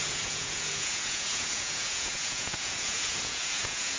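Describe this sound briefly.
Steam sanitizing machine jetting 180 °C steam from its hand nozzle, a steady high hiss. A low hum from the machine cuts in and out several times.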